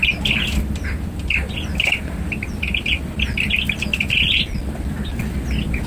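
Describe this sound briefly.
Small songbirds chirping: a fledgling and its parents calling back and forth in quick runs of short, high chirps.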